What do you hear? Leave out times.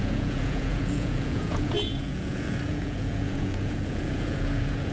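Car driving in rain, heard from inside the cabin: a steady engine hum and road noise under an even hiss of rain and wet tyres, with scattered small clicks and a couple of faint short chirps.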